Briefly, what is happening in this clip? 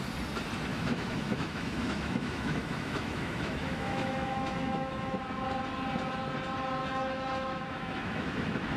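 ČSD class 475.1 steam locomotive departing with its passenger train, the carriages' wheels clattering over the rails as they roll past. The locomotive's whistle sounds three long blasts on one note.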